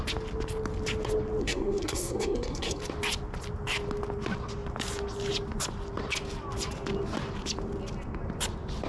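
Tennis rally from the baseline: tennis balls struck hard by rackets with sharp pops every couple of seconds, and players' shoes scuffing and shuffling on the court between the hits.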